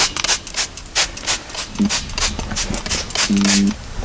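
Hand pump spray bottle squirted rapidly, several short hissing sprays a second with a brief pause about two seconds in, wetting a propane tank's regulator and valve fitting with soapy water to check for gas leaks. A short low tone sounds about three and a half seconds in.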